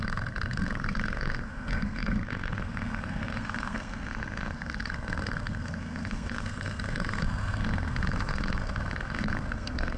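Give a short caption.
Bicycle riding over pavement: steady wind rush on the microphone and tyre rumble, with small rattles and knocks from the bike over cracks and bumps, and car traffic passing.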